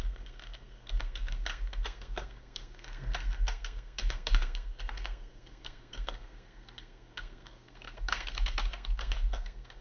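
Typing on a computer keyboard: runs of quick keystrokes with a sparser stretch in the middle, entering a commit message. A steady low hum sits underneath.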